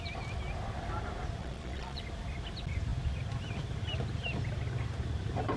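Chickens calling, with short scattered chirps and clucks and a brief warbling trill near the start, over a steady low rumble.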